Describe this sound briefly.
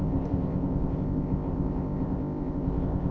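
BMW X4 M40i driving at a steady pace: an even low rumble of road and engine noise, with no revving or gear changes.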